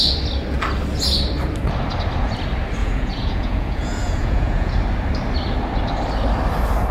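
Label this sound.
bird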